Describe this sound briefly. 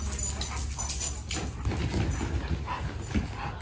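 Two dogs, a bulldog and a Vizsla, play-fighting: many quick claw clicks and scuffles on a concrete floor, with a few short dog vocal sounds.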